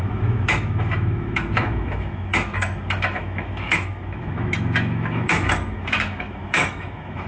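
A 14 mm spanner clinking and knocking against a nut and the motorcycle's metal as the nut at the silencer mounting is worked loose: a series of sharp, irregular metallic clicks.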